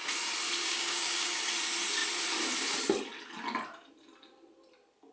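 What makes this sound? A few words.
water tap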